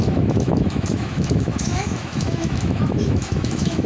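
Wrapper crinkling as chocolates are unwrapped, over a steady low background rumble, with a few brief bits of voice.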